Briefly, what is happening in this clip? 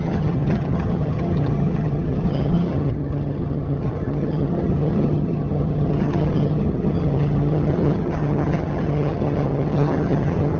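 New York City N subway train running along the track: a loud, steady low rumble of wheels on rail with occasional faint clicks.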